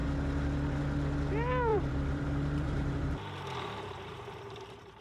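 Small light-aircraft engine running at a steady speed. About one and a half seconds in there is a short chirp that rises and falls in pitch. The engine note changes about three seconds in and then fades out.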